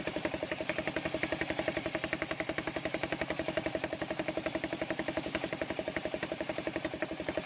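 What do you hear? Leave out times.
Homemade table circular saw running steadily as its blade rips a coconut-palm log lengthwise.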